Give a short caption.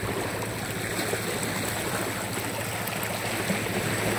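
Small Black Sea waves washing onto the shore: a steady rush of surf that swells and eases slowly.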